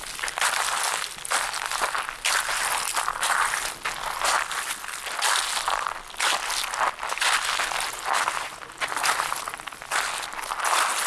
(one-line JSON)
{"title": "Keeler, CA, USA - Walking in Bacterial Pond on Owens Lake", "date": "2022-08-25 11:00:00", "description": "Metabolic Studio Sonic Division Archives:\nWalking on edge of bacterial pond on Owens Dry Lake. Recorded with Zoom H4N recorder", "latitude": "36.45", "longitude": "-117.91", "altitude": "1085", "timezone": "America/Los_Angeles"}